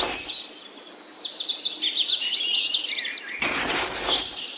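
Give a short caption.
Small birds chirping and singing, with many quick calls throughout.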